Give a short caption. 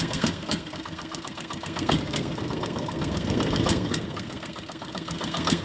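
Fishing boat's engine running steadily with a fast knocking beat.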